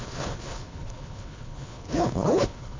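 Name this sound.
zipper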